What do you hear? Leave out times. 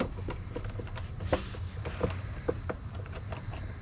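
Ratchet and 10 mm socket clicking in short runs while bolts are driven in, mixed with scattered knocks and scrapes of tools on metal, over a steady low hum.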